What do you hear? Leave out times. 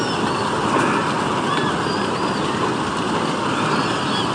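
Eurasian coot chicks cheeping, many short high calls repeating over steady background noise.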